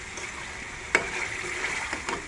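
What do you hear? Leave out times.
Raw meat pieces frying in hot oil in a steel karahi, a steady sizzle, with a metal spatula scraping and clanking against the pan as the meat is stirred.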